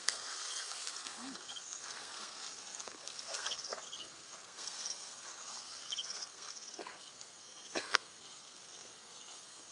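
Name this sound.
insects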